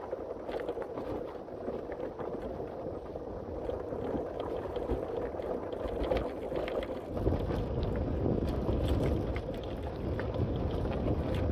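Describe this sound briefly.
Steady riding noise from a bike on the move.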